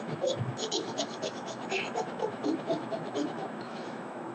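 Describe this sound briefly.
Lemon being zested on a stainless-steel box grater over a glass bowl.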